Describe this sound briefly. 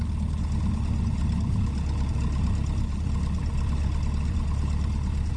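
Cessna's piston engine and propeller running at low power while taxiing, heard inside the cockpit as a steady low drone.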